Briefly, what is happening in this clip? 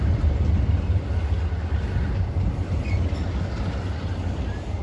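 MRS AC44i diesel-electric locomotive passing close.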